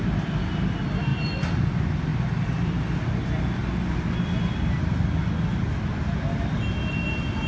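Steady low rumble of road traffic, heard as background inside a roadside shop.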